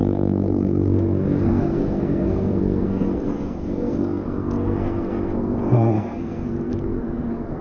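Motorcycle engine slowing down, its pitch falling steadily as the bike decelerates and pulls over.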